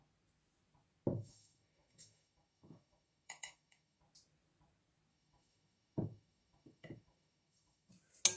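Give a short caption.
Metal spoon knocking against a glass mixing bowl while chilli flakes and chilli powder are spooned in: a few soft knocks and small clicks.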